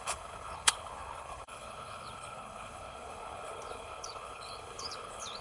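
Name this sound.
bird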